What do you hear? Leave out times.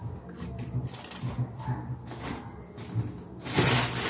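Lettuce being rinsed and handled at a stainless steel kitchen sink.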